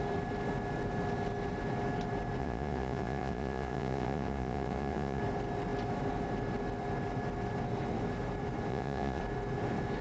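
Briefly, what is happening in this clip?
TR95 combine harvester running steadily while combining wheat: a constant engine and machinery drone with several unchanging whining tones over it.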